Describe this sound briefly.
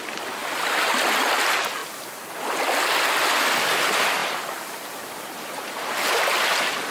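Ocean surf.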